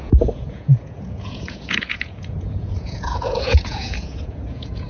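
Food-preparation handling noises: a sharp dull thump, a smaller knock, then crisp crackly rustles and another thump as food is moved about on the pot and banana leaf.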